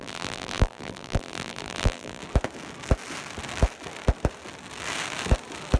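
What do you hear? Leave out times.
Aerial fireworks bursting overhead in quick succession.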